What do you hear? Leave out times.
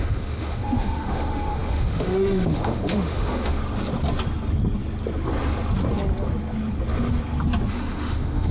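Steady wind and water noise on a small fishing boat at sea.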